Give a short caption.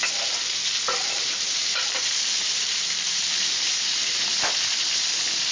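Bisteca chops and chopped vegetables sizzling and frying in a plough-disc pan while being stirred with a wooden spatula.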